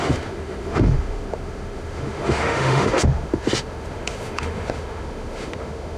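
Handling noise: a hand rubbing and pressing at a leather seat back, with a few soft thumps and knocks, the loudest about a second in and two more near the middle.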